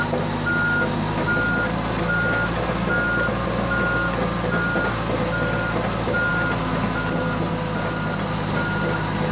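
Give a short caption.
Komatsu D85EX-15 bulldozer's backup alarm sounding a steady series of evenly spaced beeps.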